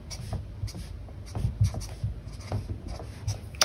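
Marker pen on a whiteboard: faint short strokes as tick marks and numbers are drawn on a graph axis, with a sharper click near the end.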